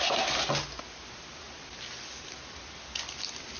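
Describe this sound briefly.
Model-train packaging being handled: a plastic-wrapped sticker sheet and a paper instruction sheet crinkling and rustling. It comes in three spells.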